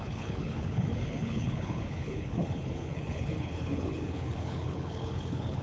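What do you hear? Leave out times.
A steady, even mechanical rumble with a few faint steady tones and no bang or sudden impact.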